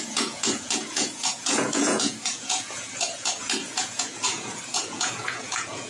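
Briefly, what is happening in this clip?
Poori sizzling as it deep-fries in a kadai of hot oil.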